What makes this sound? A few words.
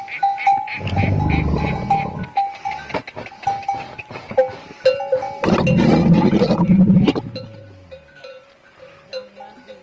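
camel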